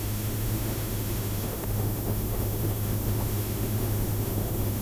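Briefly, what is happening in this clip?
FPV quadcopter's electric motors and propellers running at a steady pitch, heard close from the onboard camera, with wind rushing over the microphone.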